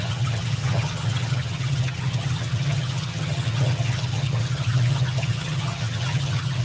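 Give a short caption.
Water steadily trickling and splashing into a koi pond.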